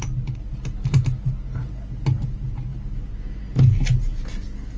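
Scattered small clicks and taps of plastic 7-segment LED displays being handled and pressed onto a kit circuit board, with one louder knock near the end.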